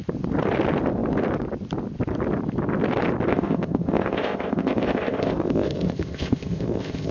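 Strong wind buffeting the microphone in gusts, with footsteps on loose volcanic gravel.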